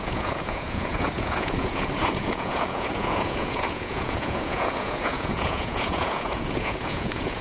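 Steady wind noise buffeting the microphone of a camera carried by a skier moving fast down a steep slope.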